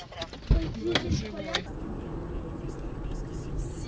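A thump and a few spoken words inside a car in the first two seconds, then steady engine and road noise heard from inside the car's cabin.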